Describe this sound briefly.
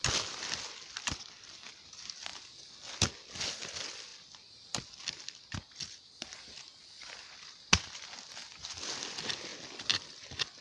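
Digging by hand, without a hoe, in pebbly laterite soil around a wild yam tuber: irregular scrapes, scratches and sharp knocks throughout. The soil is full of tree roots, which makes it hard to dig.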